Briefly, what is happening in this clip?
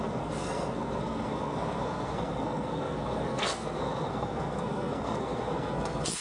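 Semi truck's diesel engine running steadily while the tractor backs under a trailer.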